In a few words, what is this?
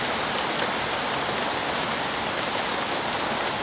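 rain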